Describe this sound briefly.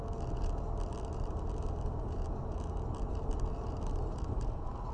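Steady road and engine noise of a car driving at highway speed, heard from inside the cabin, with faint light ticks over it.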